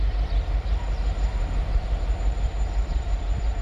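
JŽ class 661 diesel locomotive (EMD G16, 16-cylinder two-stroke engine) running as it approaches at the head of a freight train: a steady, deep, rumbling drone.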